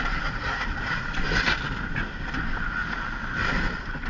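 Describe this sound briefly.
An ice canoe under way on the river: steady noise of wind and water, with a few short knocks.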